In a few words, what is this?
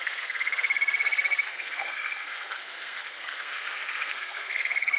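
frog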